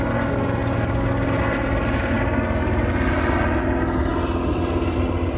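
Low-flying propeller aircraft passing overhead, its engine drone steady, with the pitch dropping as it goes by.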